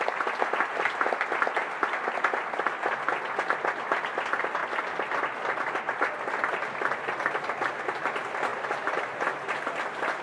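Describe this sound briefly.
Audience applauding.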